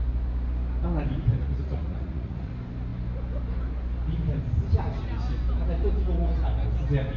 Ministry of Education, Taipei City, Taiwan - occupied the Ministry of Education
Protest site, High school students occupied the Ministry of Education
Please turn up the volume a little. Binaural recordings, Sony PCM D100+ Soundman OKM II